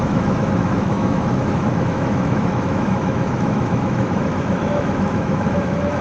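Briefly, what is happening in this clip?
Cessna 172S's four-cylinder Lycoming engine and propeller droning steadily, heard from inside the cockpit on final approach.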